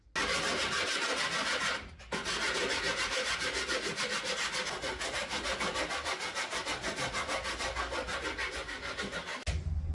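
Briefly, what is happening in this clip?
Sanding block worked quickly back and forth along the edge of an MDF panel, a loud, evenly pulsing scratchy rub.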